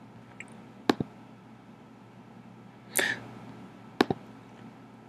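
Computer mouse clicking: two quick double clicks, about a second in and again about three seconds later, and a single click near the end. A short hiss comes between the double clicks, over faint room tone.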